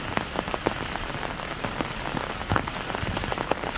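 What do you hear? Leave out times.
Light rain falling steadily, many small drops tapping on an umbrella overhead and on wet pavement.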